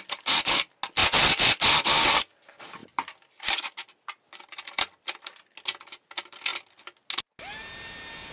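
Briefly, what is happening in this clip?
Angle grinder with a cut-off disc, mounted as a chop saw, cutting through steel.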